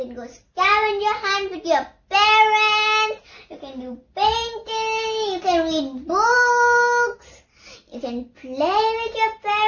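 A young girl singing unaccompanied, in several phrases with long held notes and short breaks between them.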